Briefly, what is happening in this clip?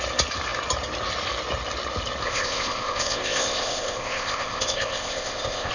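Flour-coated diced pork deep-frying in a pot of oil, sizzling steadily, with scattered clicks of a wire spider strainer knocking against the stainless steel pot as the pieces are stirred.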